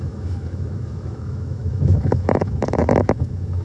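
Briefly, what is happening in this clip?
Steady low rumble overlaid by irregular bursts of rustling noise, typical of wind and handling on a handheld phone microphone as it moves along a street.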